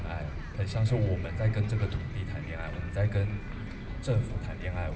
Idol actor, Opposed to nuclear power plant construction, Binaural recordings
9 August 2013, 20:05